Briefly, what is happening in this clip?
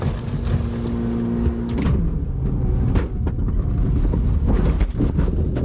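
Mini Cooper crashing off a dirt jump.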